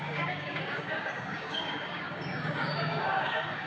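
Spectators' voices talking and calling out around a basketball court, with a basketball bouncing on the court floor.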